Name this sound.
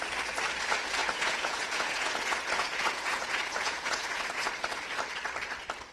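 applause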